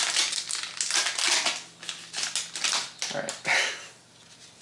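Foil Pokémon booster-pack wrapper crinkling and tearing as its sealed top is ripped open by hand, in repeated rustling bursts that stop about four seconds in.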